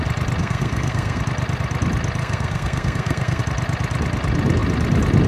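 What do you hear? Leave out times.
A vehicle engine idling steadily throughout. Over it, several short spells of scratching and rustling as dry soil is sifted and worked by hand over a trap bed.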